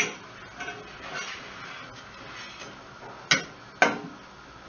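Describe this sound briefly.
Potato fries sizzling in hot oil in a stainless steel pot, while a metal slotted skimmer stirs them and lifts them out, clinking and scraping against the pot and plate now and then.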